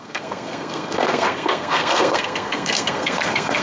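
Rummaging among small loose items: irregular clicks, taps and rustling as things are picked up and moved about, growing louder about a second in.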